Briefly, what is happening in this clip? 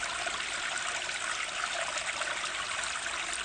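Flowing water of a stream running steadily and evenly, with no breaks or separate events.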